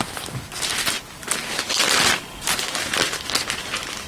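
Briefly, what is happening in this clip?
Pages of a book, a Bible, being leafed through.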